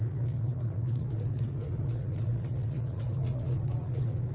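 Soft, quick, irregular strokes of a fluffy makeup brush's bristles brushing foundation across the cheek, over a steady low hum.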